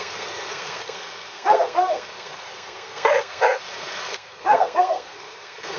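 Border collie barking in short pairs, about seven barks in all, over the steady wash of small waves.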